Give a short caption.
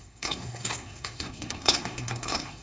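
Popcorn kernels popping inside a closed aluminium pressure cooker: irregular sharp pops and taps against the metal pot and lid, over a low steady hum.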